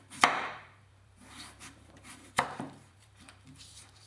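Chef's knife slicing through peeled daikon radish and hitting a wooden cutting board: two loud cuts about two seconds apart, with softer scraping slicing sounds between them.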